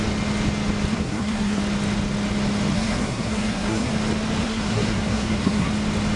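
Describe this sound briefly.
Motorcycle engine running steadily at road speed, heard from the bike being ridden, with wind noise over the microphone.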